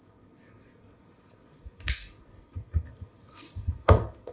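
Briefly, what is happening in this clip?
Hard plastic clicks and snaps of a waterproof handlebar phone holder case being shut and latched around a phone.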